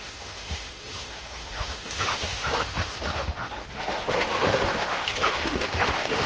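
A dog panting and whining, the sound growing louder and busier from about two seconds in.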